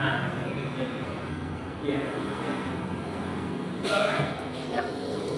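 Indistinct voices in short bursts over a steady low background hum, with no clear words.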